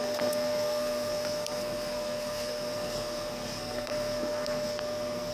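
Steady hum of a running 2011 Jeep Patriot with its 2.4-liter engine, heard from inside the cabin, carrying a single held tone. A few light clicks come through, about one and a half seconds in and again near the end.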